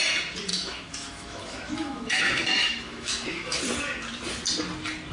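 Chopsticks clicking and tapping against porcelain bowls and plates during a meal: a scattered string of sharp clinks, the loudest pair a little over one and a half seconds in.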